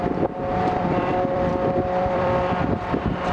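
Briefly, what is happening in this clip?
Semi tractor's diesel engine running steadily as the truck backs slowly up to a lowboy trailer's gooseneck.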